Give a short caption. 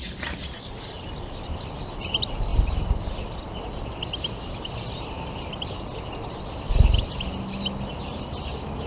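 Small finches chirping, with many short high calls scattered over a steady low background noise.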